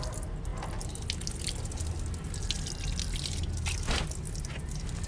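Water dripping and splashing onto a concrete floor, leaking from a sediment filter line whose housing has been opened, in scattered irregular drips over a low steady hum, with a louder noise about four seconds in.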